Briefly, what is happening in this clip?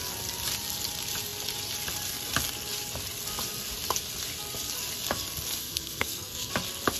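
Sliced onions and garlic sizzling in hot oil in a metal pot as they are stir-fried with a wooden spatula: a steady frying hiss with scattered light knocks and scrapes of the spatula against the pot.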